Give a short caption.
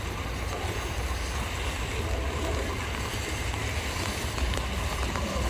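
Steady low rumble of wind buffeting the microphone, with a faint even hiss above it.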